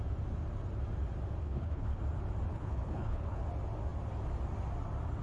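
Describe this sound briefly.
International semi truck's MaxxForce 13 diesel engine and tyre/road noise heard from inside the cab while cruising at highway speed: a steady, even drone with a strong low rumble.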